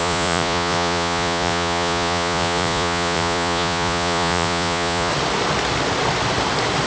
茅埔坑溪, 南投縣埔里鎮桃米里 - sound of water streams
sound of water streams, In Wetland Park
Zoom H2n MS+XY
Puli Township, 桃米巷11-3號, 11 August, 06:49